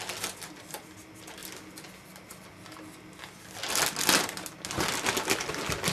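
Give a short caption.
Clear plastic bag crinkling in irregular bursts as it is handled and opened and a shirt is pulled out of it.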